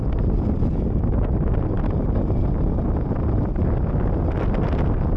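Wind buffeting the microphone of a Yamaha R15 motorcycle riding along a gravel dirt road, with the bike's engine and tyres running underneath. The noise is loud and steady throughout.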